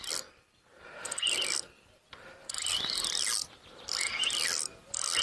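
Fishing reel working while a hooked fish is played, in four short mechanical bursts of just under a second each with short pauses between.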